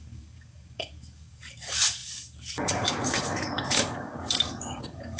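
BMW Z4 rear brake caliper being worked loose by hand: metal scraping and crunching with scattered clicks, starting about two and a half seconds in after a few light clicks.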